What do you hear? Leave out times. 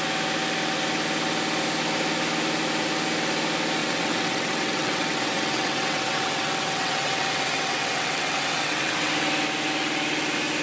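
Van's RV-6 light aircraft's piston engine and propeller droning steadily at cruise power, heard inside the cockpit: several steady tones over a loud rushing hiss.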